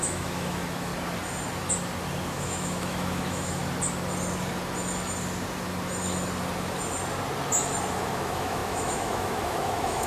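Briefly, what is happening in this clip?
Outdoor ambience.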